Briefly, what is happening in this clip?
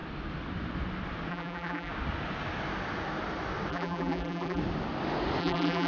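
Wind buffeting the microphone outdoors.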